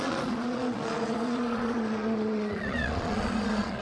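Banger racing car engine held at steady high revs, a sustained note that dips briefly about three seconds in, over a rough rumble of other engines.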